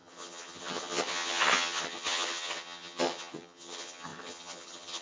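Thin plastic bags and plastic wrap crinkling and rustling as hands dig through packaging, with sharper crackles here and there; loudest in the first half.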